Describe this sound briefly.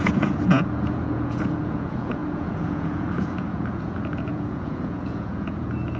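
Steady low mechanical hum of running machinery, with footsteps going down stairs and a few knocks.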